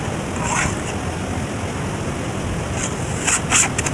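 Hand trowel scraping wet cement in a slab mould, faint against near silence: one soft scrape a little under a second in, then two short, sharper scrapes near the end.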